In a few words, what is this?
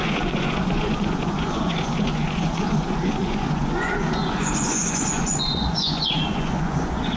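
bird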